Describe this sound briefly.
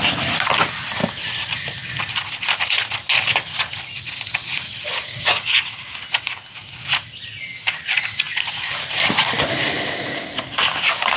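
Pages of a Bible being turned one after another: a string of short, sharp paper rustles and flicks at an irregular pace.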